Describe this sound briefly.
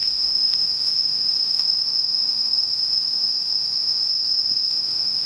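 Chorus of crickets trilling without a break: one steady, high-pitched drone.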